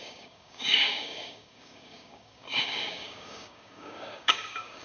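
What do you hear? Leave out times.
A man breathing out forcefully with each lifting rep.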